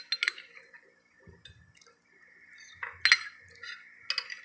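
Metal spoon clinking and scraping against a ceramic plate while scooping stew: a few sharp clinks at the start, more about three seconds in, and again near the end.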